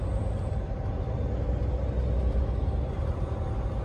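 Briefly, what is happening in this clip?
Semi-truck cab noise while driving: a steady low engine and road rumble with a faint steady hum.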